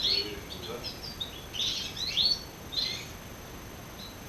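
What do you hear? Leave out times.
Many caged European goldfinches twittering and chirping in quick short calls.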